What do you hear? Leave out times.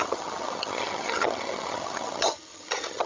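Hammer striking a drift set against the inner spacer tube inside a 1988 Honda CBR1000F rear wheel hub, to drive out the old wheel bearing.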